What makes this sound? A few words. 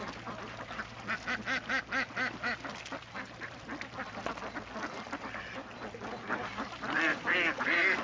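bird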